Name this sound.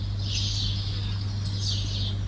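bird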